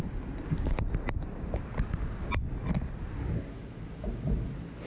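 Handling noise from a camera being moved: a run of sharp knocks and clicks over a low rumble, with a louder rustle near the end.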